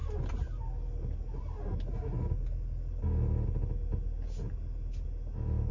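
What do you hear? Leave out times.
Car cabin while driving: a steady low road-and-engine rumble with a faint steady hum and a few light clicks. Somewhere in this is a noise from the front of the car that the driver can't identify.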